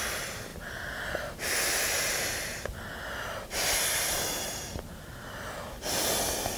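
A person mouth-inflating an Innate Respite Terra Firma inflatable pillow: about four long breaths blown into its spout, each with a quicker breath drawn in between.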